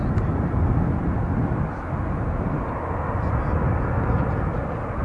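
Airbus A350-1000's twin Rolls-Royce Trent XWB-97 turbofans at taxi power, a steady rumble and rush as the jet rolls along the taxiway.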